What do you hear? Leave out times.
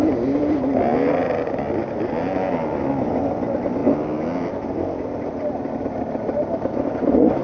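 Enduro dirt-bike engines idling and burbling at a start line, the nearest a KTM 250 EXC two-stroke.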